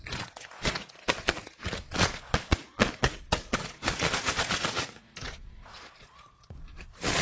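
Thin clear plastic bag crinkling and crackling in a rapid, irregular run as an action figure is handled and pulled out of it, with a louder rustle near the end.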